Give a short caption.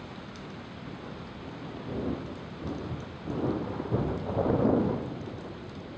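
Steady rain on surfaces.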